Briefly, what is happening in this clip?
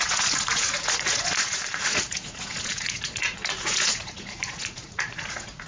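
Clear plastic parts bags crinkling and rustling as they are handled and opened.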